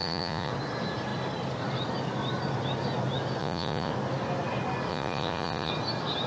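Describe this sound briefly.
Forest ambience: several birds chirping and whistling over a steady background hiss.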